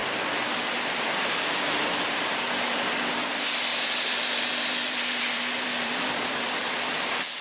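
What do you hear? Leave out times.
Steady mechanical noise of an automated cheese-mould stacking line running.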